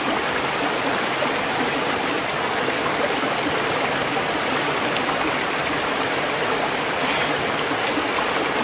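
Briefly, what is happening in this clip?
Waterfall: water pouring down a rock face in a steady, unbroken rush.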